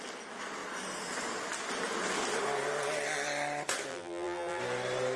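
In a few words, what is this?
rally car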